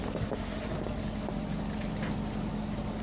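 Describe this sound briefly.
A steady low hum.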